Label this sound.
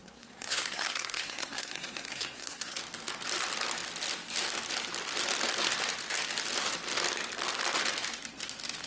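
plastic crinkling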